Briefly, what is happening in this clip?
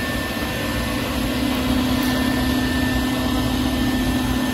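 Steady machine hum in a workshop: a low drone with a faint high whine over an even hiss.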